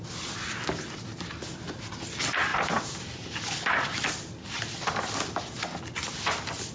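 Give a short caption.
Paper pages of a large hardcover book being leafed through: a string of irregular soft rustles and swishes.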